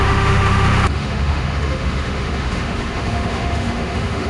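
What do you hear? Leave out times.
Heavy truck's diesel engine idling steadily.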